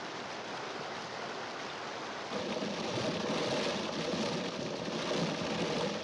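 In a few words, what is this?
rapids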